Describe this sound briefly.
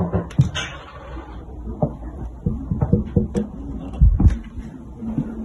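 Scattered soft knocks, clicks and rustles of footsteps and of a handheld phone camera being moved.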